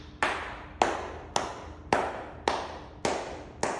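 Hand claps at a steady pace, about two a second, each with a short ring-out in the room, made to trigger the LED par light's sound-activated mode.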